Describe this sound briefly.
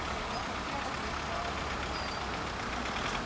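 Steady street traffic on a wet cobblestone road: cars passing with a constant noise of tyres and engines, a low engine rumble underneath.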